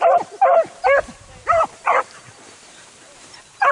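Beagle hound baying on a rabbit's scent line in short, high yelping barks, about six in quick succession, then a pause of more than a second and two more near the end.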